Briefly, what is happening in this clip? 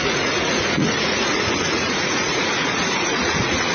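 Torrential downpour: heavy rain and running water making a steady rushing hiss.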